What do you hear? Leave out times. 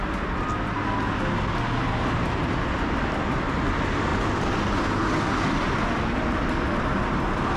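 Steady city road traffic.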